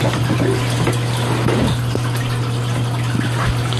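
Water trickling and dripping in a turtle tank over a steady low hum, with two sharp clicks a little before and just after the two-second mark.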